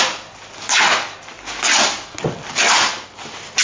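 Polyester fabric swishing in five quick pulls, about one a second, as a long strip is drawn off a roll.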